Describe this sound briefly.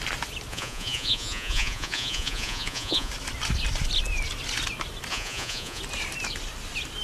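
Birds chirping almost without pause, many short quick high calls, over faint scattered knocks and a few low thuds from hands working mud onto the wall.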